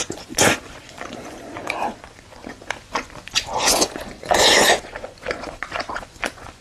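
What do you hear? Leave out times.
Close-miked chewing of a mouthful of food.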